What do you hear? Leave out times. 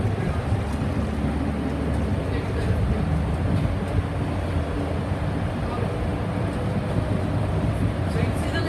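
Inside a Solaris Urbino 15 III city bus on the move: a steady low engine and road rumble, with a faint whine that rises and falls as the bus changes speed.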